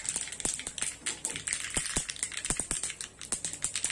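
Tadka sizzling in hot oil in a small pan: mustard seeds, sesame seeds and curry leaves spluttering, a rapid, irregular crackle of pops over a steady hiss.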